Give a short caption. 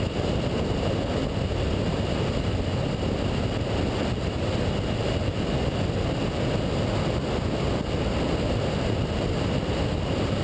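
A 2007 Ford Shelby GT500 driving at an even pace: a steady, loud rush of wind and road noise with the engine held at a constant speed, with no shifts or revving.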